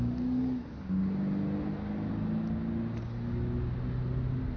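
Steady low machine hum with a few held tones; the pitch drops about a second in, then slides slowly, and the tones fall away near the end.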